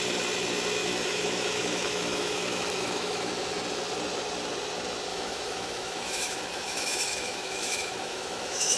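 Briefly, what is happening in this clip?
Corded electric drill running steadily, spinning the capstan shaft of a cable-driven servo arm.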